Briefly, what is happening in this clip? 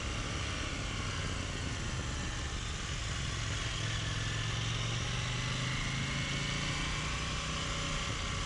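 Motorcycle engine running at road speed, its pitch rising and falling with the throttle, under steady wind noise on the camera microphone.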